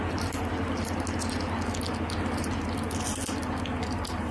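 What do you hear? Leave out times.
A Pomeranian crunching and chewing a slice of raw cucumber: faint, irregular crisp clicks of biting, over a low steady hum.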